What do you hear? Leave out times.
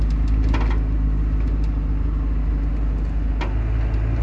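Engine of an off-road FSO Polonez running as the car drives over a rough dirt track, heard from inside the cabin.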